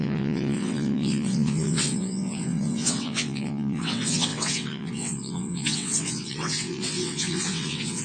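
Footsteps and rustling through wet, overgrown grass, with scattered sharp clicks and a steady high-pitched whine behind.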